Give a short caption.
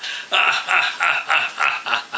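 A man laughing.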